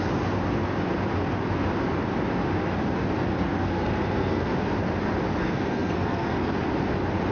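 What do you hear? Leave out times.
Steady engine and tyre rumble heard from inside a truck cab at highway speed, driving through a road tunnel.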